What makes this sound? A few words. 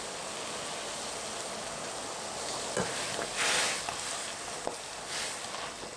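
water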